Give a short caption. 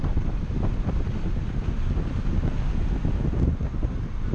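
Inside the cabin of a Hyundai HB20 with a 1.0 three-cylinder engine at highway speed: steady deep road and wind noise.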